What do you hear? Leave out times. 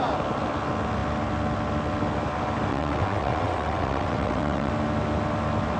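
Powered paraglider's engine running steadily in flight, with a person's voice calling out now and then over it.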